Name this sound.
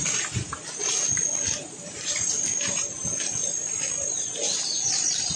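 footsteps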